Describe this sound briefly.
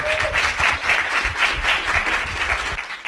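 Audience applauding.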